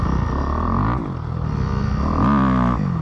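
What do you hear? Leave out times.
Dirt bike engine running, its revs rising and falling several times.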